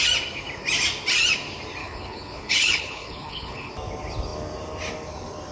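Birds chirping faintly in the background: a handful of short high calls in the first half, with one fainter call near the end.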